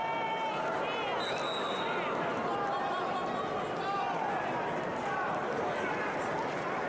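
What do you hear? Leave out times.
Arena crowd hubbub, a dense, steady mix of many voices talking at once.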